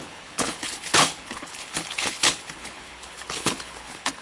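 Files and other hand tools clinking and clattering against one another and a steel tool chest drawer as the drawer is rummaged through: a string of irregular sharp clicks and knocks.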